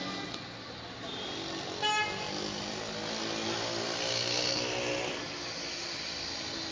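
Urban street ambience with traffic noise, and one short horn toot about one and a half seconds in, the loudest sound.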